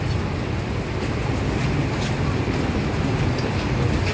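Heavy rain pouring down in a steady hiss, with a few sharp drops ticking now and then.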